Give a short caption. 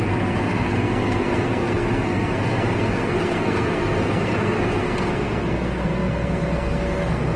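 Dairy cows mooing over a steady machine hum.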